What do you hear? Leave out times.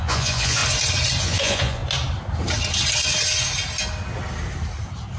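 Steel engine oil dipstick sliding down into its tube and being drawn back out: two spells of faint metallic scraping with a couple of clicks between them as it seats.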